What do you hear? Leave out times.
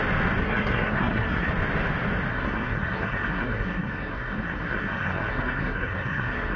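Loud, steady rush of motorcycle riding noise at speed, muffled by the action camera's sealed waterproof housing, which keeps out much of the wind buffeting but dulls the sound.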